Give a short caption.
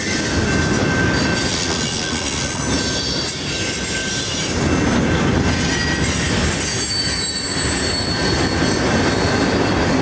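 Cars of a mixed freight train rolling steadily past close by: a continuous rumble of steel wheels on rail, a steady high-pitched wheel squeal with brief higher squeals over it, and an occasional clack from the trucks.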